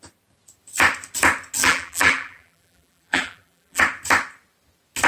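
Kitchen knife slicing garlic cloves on a wooden cutting board: about eight separate knocks of the blade on the board, unevenly spaced.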